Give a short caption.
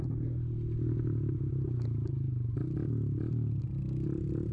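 Kawasaki KLX110 pit bike's small single-cylinder four-stroke engine running under way, its pitch dipping and rising several times as the throttle is eased and opened. Scattered clicks and knocks from the bike over rough ground.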